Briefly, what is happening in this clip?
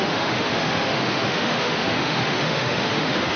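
Steady rushing noise of a river in flood.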